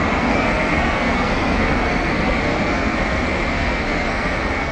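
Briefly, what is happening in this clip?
Tokaido Shinkansen bullet train passing at speed on an elevated track.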